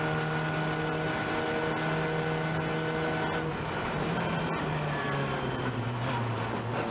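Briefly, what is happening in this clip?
Open-wheel race car's engine heard onboard at racing speed, with rushing wind.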